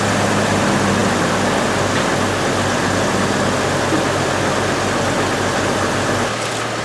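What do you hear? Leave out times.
2002 GMC Envoy's 4.2-litre inline-six idling steadily, its 4L60E transmission pump pushing old fluid and air out of the cooler-line tube into a drain pan during a fluid exchange.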